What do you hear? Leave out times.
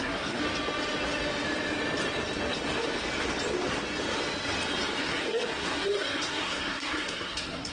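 Freight cars of a passing freight train (autoracks and boxcars) rolling by at speed, with wheels clacking over rail joints under a steady rolling rumble.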